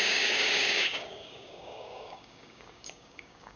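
Steady hiss of a draw through a Kanger Dripbox squonk mod's RDA, air and vapour pulled through the atomizer. It stops about a second in.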